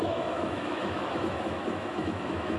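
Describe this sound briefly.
Loud, steady low rumble of noise.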